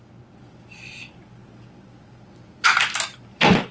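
Pliers snipping through a thin wire rod: a burst of sharp clicks about three seconds in, then a single louder, deeper knock as the pliers are set down on the wooden worktable.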